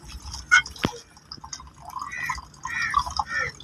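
A spoon clinks sharply once against a metal bowl with a short ring. It is followed by a series of drips and plops as thin milky vermicelli (sewaiyan) pours off the spoon back into the bowl, stirred and ladled to cool it.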